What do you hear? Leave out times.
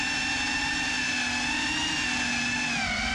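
FPV quadcopter drone's motors and propellers whining steadily, the pitch wavering up and down as the throttle changes.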